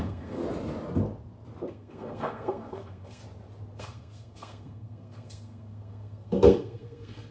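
Kitchen clatter of cookware and utensils as chicken is flipped in a pan on the stove: a sharp knock just after the start, scattered lighter clicks and scrapes, and a louder knock about six and a half seconds in, over a steady low hum.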